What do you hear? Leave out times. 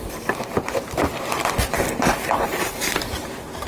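Packaging being handled: plastic wrap crinkling and cardboard rustling, with scattered light taps and knocks as a small paper-wrapped parts package is lifted out of the kit box.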